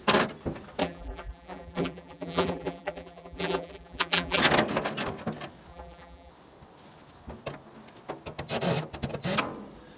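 Irregular knocks, clanks and rattles of a gas dryer's sheet-metal cabinet and parts being handled and pulled apart by hand, with a quieter stretch between about five and a half and seven and a half seconds in.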